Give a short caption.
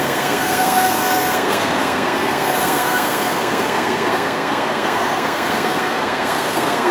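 Railway passenger coaches running past along a station platform: a steady rolling noise of wheels on rail.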